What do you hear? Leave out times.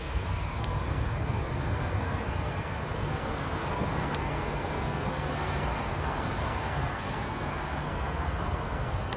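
Jet airliners on final approach, heard from the ground. First a steady broad jet roar with a faint high engine whine from an MD-80-series jet with rear-mounted engines.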